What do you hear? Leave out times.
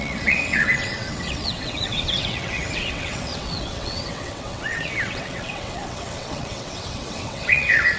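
Wild birds chirping and calling now and then: short, quick notes and sweeps over a steady outdoor background hiss.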